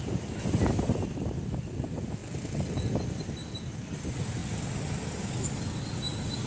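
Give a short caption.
Steady engine and road noise from a vehicle driving along a city street in traffic.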